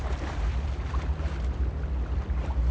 觀音亭海濱公園, Magong City - Waves and tides
Waves and tides, Waterfront Park
Zoom H6 + Rode NT4